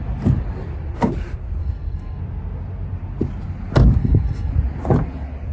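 Car door of a Ford Kuga being opened and shut by hand: a handful of latch clicks and thumps, the loudest a little past halfway, over a low steady rumble.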